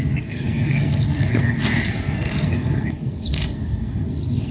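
Outdoor ambience: a steady low rumble with faint bird calls, and one sharp click about a second in.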